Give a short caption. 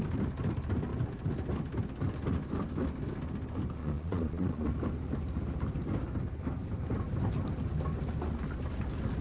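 Jaw crusher running and crushing rock: dense, irregular knocks and cracks over a steady low mechanical drone.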